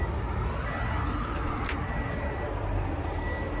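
Steady low rumble of road traffic going by, with one short click about two seconds in.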